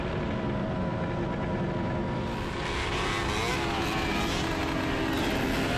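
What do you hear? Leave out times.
Dirt bike engines running and revving in a group ride, their pitch rising and falling several times.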